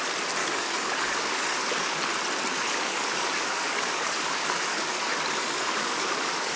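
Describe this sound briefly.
Mountain brook running, a steady rush of flowing water.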